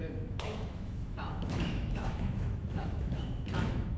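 A few irregular thuds, the sharpest near the end, mixed with a man's voice over a steady low rumble.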